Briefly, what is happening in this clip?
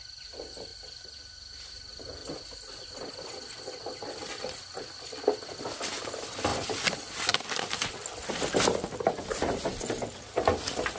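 Rustling of bamboo leaves and undergrowth with many small knocks and clicks as cut bamboo poles are handled and moved.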